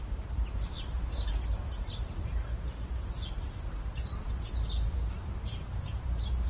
Foley, Street, Village, Birds, Distance Dog
Bird, Birds, Distant, Dog, Nature, Village